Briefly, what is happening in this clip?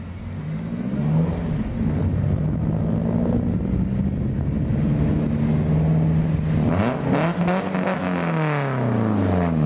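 Drift car's engine revving up and down over and over as the car is slid through a cone course.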